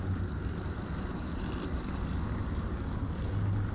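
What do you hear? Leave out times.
OO gauge model train running along the track: a steady low motor hum with the rumble of wheels on the rails, swelling a little as it goes.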